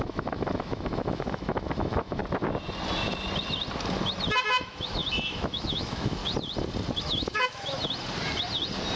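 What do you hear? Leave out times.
Ride in an auto-rickshaw.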